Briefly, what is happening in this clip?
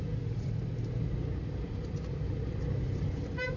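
Car driving, its road and engine rumble heard from inside the cabin, with short car-horn toots.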